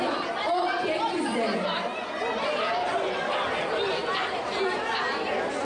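Many people talking at once: a steady mix of overlapping voices, with no one voice standing out, in a large hall.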